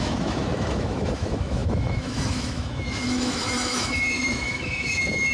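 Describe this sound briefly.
Metra commuter train arriving.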